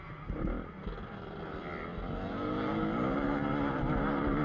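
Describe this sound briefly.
Single-cylinder four-stroke engine of a 2014 Honda CRF250R motocross bike ridden hard, revving up and down repeatedly as the rider opens and shuts the throttle and shifts, with scattered knocks from the rough track.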